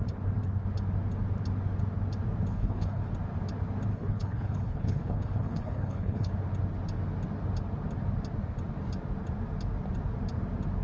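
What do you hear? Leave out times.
Steady low rumble of a car's engine and tyres heard inside the cabin while driving on a highway.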